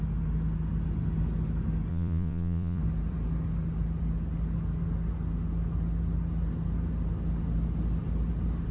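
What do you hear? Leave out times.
1983 Alfa Romeo GTV6's 2.5-litre V6 heard from inside the cabin, holding a steady drone at constant highway cruising speed over tyre and road rumble.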